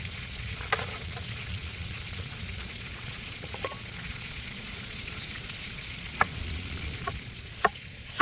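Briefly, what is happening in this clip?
Coiled homemade sausages sizzle steadily in a pan over a wood fire.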